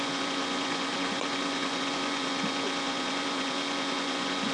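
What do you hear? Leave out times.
Steady electrical mains hum of several tones.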